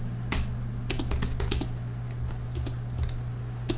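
Typing on a computer keyboard: irregular single keystrokes as a file name is typed, with a space-bar press near the end.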